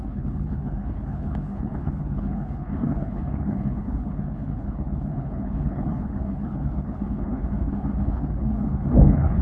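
Recovery truck's engine idling steadily, a low even rumble, with a brief louder swell about nine seconds in.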